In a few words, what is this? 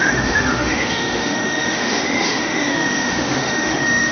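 bird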